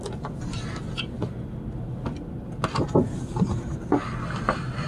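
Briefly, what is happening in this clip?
Light handling noise of paper and pens on a tabletop: the cover of a paper pad being opened and laid back with a soft rustle, and a scatter of small clicks and taps as pens are moved and set down.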